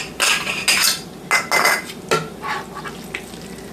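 A spoon scooping and scraping thick, wet relish in a large metal stockpot, with a quick run of knocks and clinks against the pot in the first two seconds or so, then quieter handling with a couple of faint clicks.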